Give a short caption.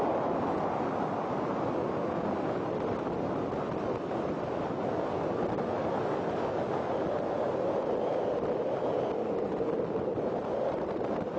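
Steady rushing noise of a motorboat under way: water washing along the hull and wind buffeting the microphone.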